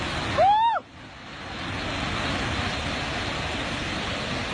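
Steady rushing of a muddy flash flood pouring down a hillside. About half a second in, a person gives one loud yell that rises and falls. After the yell the rushing dips and swells back.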